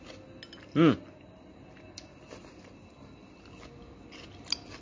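A person quietly chewing pickled fruit from a spicy asinan broth, with a short hum that falls in pitch about a second in and a couple of light clicks near the end.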